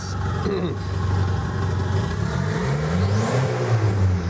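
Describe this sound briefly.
Turbocharged Volvo 740 red-block four-cylinder running with an open downpipe and no muffler, very loud.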